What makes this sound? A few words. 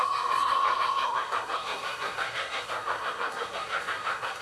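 model train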